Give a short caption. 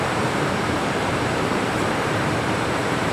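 Steady, even hiss of background noise with no speech and no separate events. A faint high whine runs through it.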